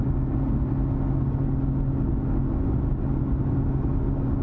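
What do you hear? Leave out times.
Lotus Evora GT's supercharged V6 engine and road noise heard from inside the cabin, a steady drone at an even cruising speed.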